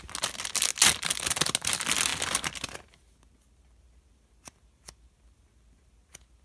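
Plastic packaging pouch crinkling and rustling loudly for about three seconds as a foam squishy toy is pulled out of it. Then near quiet, with a few faint clicks.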